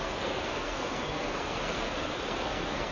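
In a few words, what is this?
stream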